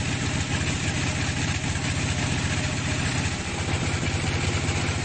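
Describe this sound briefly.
Band sawmill running steadily, its blade cutting lengthwise through a large log: a continuous loud mechanical drone with the hiss of the blade in the wood.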